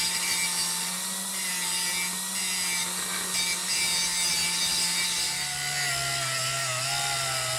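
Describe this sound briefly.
Chief 4-1/2-inch pneumatic (air-powered) angle grinder running continuously, its grinding disc rasping against metal with a steady whine over a dense hiss.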